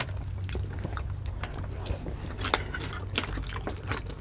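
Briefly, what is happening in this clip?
Close-miked eating of balbacua beef stew: chewing and biting, with many irregular, sharp mouth and finger clicks.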